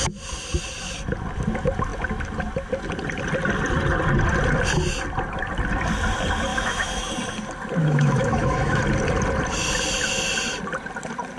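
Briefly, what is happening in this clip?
Scuba diver breathing through a regulator underwater.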